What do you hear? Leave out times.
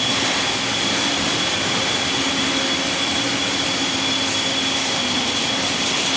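Steady factory-hall machinery noise.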